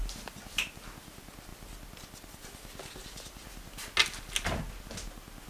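Hands threading small plastic beads onto a strip of craft fabric at a table: a dull bump at the start, then a few sharp little clicks and taps, the loudest about three and a half seconds in.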